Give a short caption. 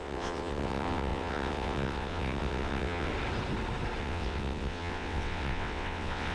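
Wind buffeting the microphone over the steady rattle and rolling noise of an enduro e-bike riding over a rough trail.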